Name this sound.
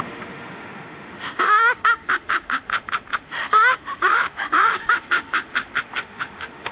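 human voice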